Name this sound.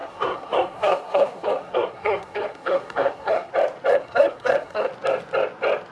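model train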